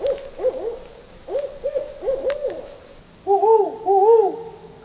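Owls hooting: a string of short rising-and-falling hoots, then two longer, louder hoots about three and a half seconds in.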